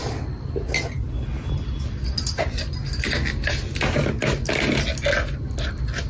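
Scattered light clicks and clinks of kitchen utensils being handled, thickest in the middle, with a sharper knock about four seconds in, over a steady low hum.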